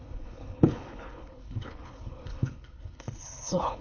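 Hands pressing and rustling moss inside a glass vase, with a few short knocks, the clearest about a second in.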